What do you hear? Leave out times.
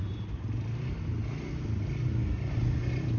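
A 330 cc quad bike (ATV) engine running while it is ridden, its pitch rising and falling as the throttle is opened and eased.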